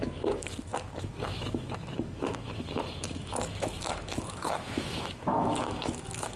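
Close-miked chewing and biting of a chicken zinger burger: irregular crunchy clicks and wet mouth sounds, a couple each second.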